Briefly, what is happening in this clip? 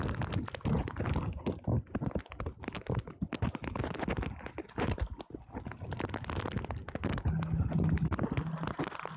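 Hurricane wind and rain hitting a phone's microphone: continuous, irregular crackling and buffeting.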